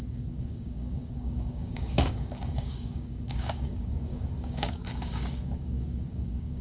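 Hands handling a Blu-ray case in a cardboard slipcover: a few light clicks and scrapes over a steady low hum, the sharpest click a little over two seconds in.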